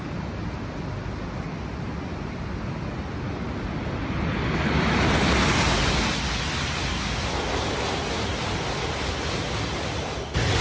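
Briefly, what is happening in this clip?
Shinkansen bullet trains, among them a green-and-pink E5 series, passing through a station at high speed: a loud rushing roar of air and wheels that swells as each train goes by. The sound is made of several separate passes spliced together, and two of them cut off abruptly.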